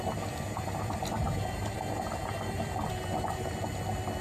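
Tomato sauce with white beans and beef simmering in an open pressure-cooker pot, bubbling with many small irregular pops. It is being left to cook on so the sauce reduces.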